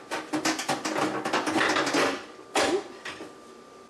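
Clicks and knocks of a bread pan being set and locked into a bread machine and its lid handled, a quick run of small clatters in the first half and one louder knock a little before three seconds in.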